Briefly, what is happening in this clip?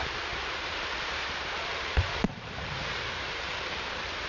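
Fireworks display.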